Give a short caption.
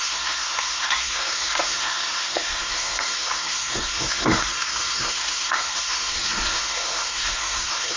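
Chopped onions and tomato paste frying in oil in a pan, a steady sizzle with scattered small crackles and pops. A spatula scrapes paste from a metal can.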